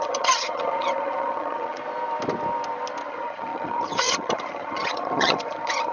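Milwaukee cordless impact driver triggered in short, harsh bursts, about half a second in and again about four seconds in, driving screws into the lumber frame. Under it runs a steady whine of a few held tones.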